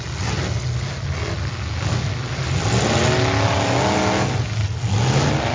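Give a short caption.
Demolition derby trucks' engines revving up and down again and again, several at once, over a steady low engine rumble.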